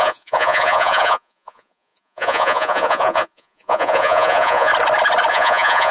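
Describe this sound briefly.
Japanese handsaw cutting through a thin hardwood board, its blade riding along a wooden sawing guide. A few light scratches and taps come first.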